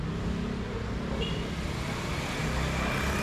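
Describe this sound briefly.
Street traffic: cars and other road vehicles running past with a steady low engine rumble.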